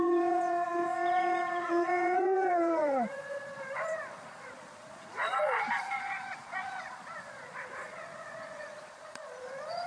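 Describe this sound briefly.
A female wolf howling.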